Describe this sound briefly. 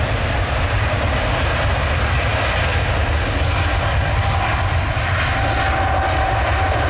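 Boeing 777's twin GE90 turbofans at takeoff thrust during the takeoff roll: a loud, steady jet roar.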